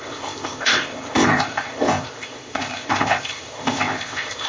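A metal ladle stirring fried cauliflower into a watery pot of rice and mung dal in an aluminium pot: one sharp clink about half a second in, then a run of short sloshing strokes.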